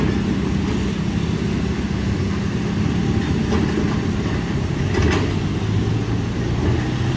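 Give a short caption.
Road traffic moving slowly past: the engines of cars, motorbikes and buses running.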